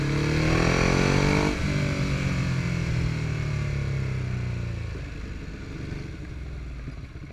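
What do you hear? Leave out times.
Ducati Hypermotard's L-twin engine on the road, heard from the rider's chest.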